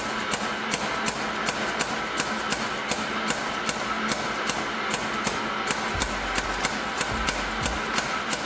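Sharp metallic hammer strikes repeating evenly, about three a second, over the steady rushing noise of a coal forge fire.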